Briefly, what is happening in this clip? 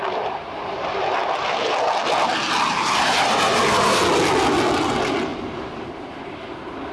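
McDonnell Douglas F-15C Eagle's twin Pratt & Whitney F100 turbofans in afterburner on a low pass.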